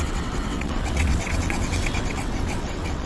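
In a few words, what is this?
pencil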